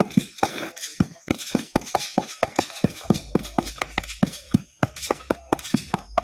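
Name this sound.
block mould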